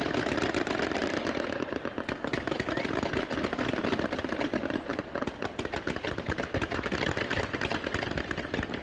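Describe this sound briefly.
Fireworks display: a dense, unbroken barrage of aerial shell bursts and crackling, many reports overlapping with no pauses between them.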